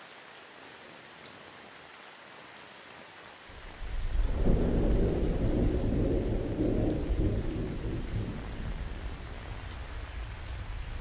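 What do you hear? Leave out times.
Heavy rain falling steadily, with two long low rolls of thunder.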